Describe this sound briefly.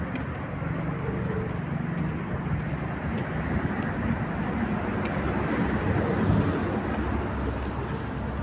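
Road traffic noise.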